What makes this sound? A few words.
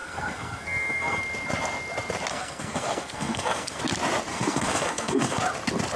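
horse hooves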